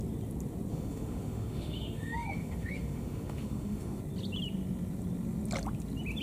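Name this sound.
animal chirps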